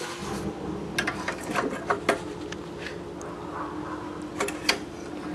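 Scattered light clicks and taps of a small lawnmower engine's oil dipstick being wiped with a rag, pushed into the filler tube and drawn out to check the oil level, over a faint steady hum.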